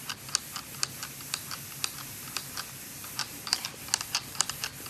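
A steam iron slid back and forth over fabric on a tabletop, with faint irregular light clicks and taps, a few a second, as it moves. It is fusing iron-on interfacing to the back of the fabric, with no steam.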